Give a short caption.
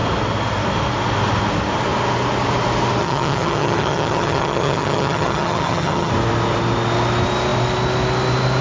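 BMW K1100LT's inline-four engine running at steady cruising speed under wind and road noise.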